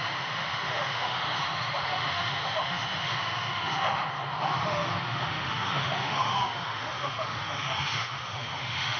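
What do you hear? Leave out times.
A Mikoyan MiG-29 fighter's twin turbofan engines giving steady jet noise as it flies its display, with people talking underneath.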